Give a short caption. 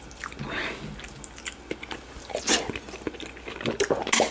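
Close-up eating sounds by hand: wet chewing and lip smacking on soft meat in soup, with many short wet clicks at an irregular pace.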